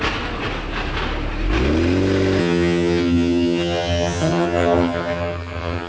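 A BMW performance car's straight-six engine and exhaust: a low rumble with crackles, then the car accelerates hard about one and a half seconds in, its engine note climbing steadily for a few seconds before levelling off.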